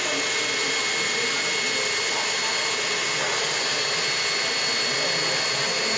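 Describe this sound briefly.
Electric stand mixer running steadily: a loud, even motor noise with fixed high tones that does not change.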